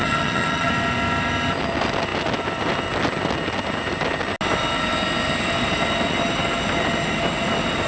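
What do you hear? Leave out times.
Steady noise of a CH-53E Super Stallion helicopter heard from inside the cabin in flight, its character jumping abruptly at several cuts.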